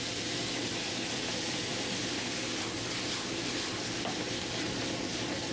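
A skillet of chicken, sausage, peppers and potatoes sizzling hard over a high gas flame, just splashed with white wine, as the pan is tossed and stirred with tongs. A steady hiss, with a few faint clicks.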